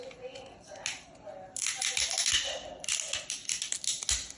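Cooked crab shell cracking and snapping as fingers pry it apart: a single snap about a second in, then two runs of rapid crisp crackles.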